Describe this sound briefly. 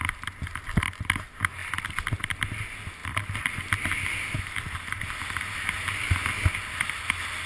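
Skis sliding and scraping through snow on a downhill run, the rushing sound and a low rumble growing steadily louder as speed builds.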